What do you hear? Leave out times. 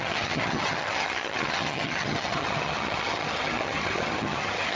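Boeing 777-200's twin jet engines roaring during the landing roll after touchdown, a steady broad roar that swells and dips unevenly.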